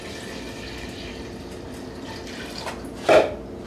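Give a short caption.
Vinegar-and-water marinade trickling in a steady stream from a plastic measuring container into a stainless steel saucepan, faint over a steady low hum.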